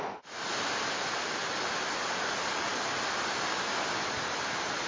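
Steady rushing of a mountain waterfall. It fills in after a brief dip about half a second in.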